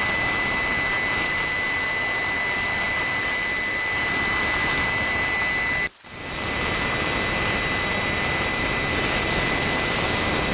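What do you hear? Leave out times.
Milling machine spindle running with an end mill cutting a pocket into a metal block: a steady high-pitched whine and hiss.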